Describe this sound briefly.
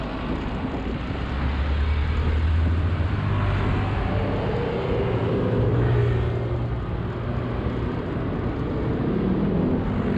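Motor traffic passing close on the road, engine hum rising and falling as vehicles go by, over steady wind rushing across the microphone of a moving bicycle.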